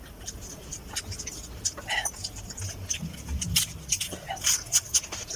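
Close-up chewing of raw leafy vegetables: a string of small crisp crunches and wet mouth clicks, thicker in the second half.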